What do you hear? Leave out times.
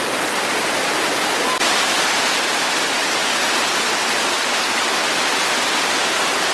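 Steady rushing of a mountain stream tumbling over rocks and small cascades in a narrow limestone canyon.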